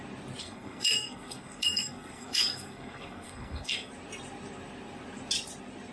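Metal spoon and chopsticks clinking against a porcelain rice bowl while eating: about six light, ringing clinks at irregular intervals.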